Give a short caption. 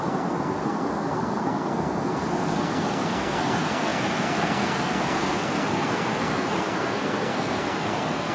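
River water rushing over rocks in rapids and down a waterfall: a steady, loud rush whose hiss brightens and dulls abruptly a few times.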